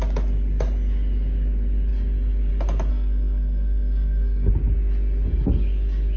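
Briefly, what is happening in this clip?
Scattered light clicks and taps.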